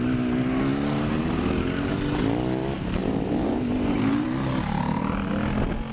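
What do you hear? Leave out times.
Off-road enduro motorcycles riding along a gravel lane.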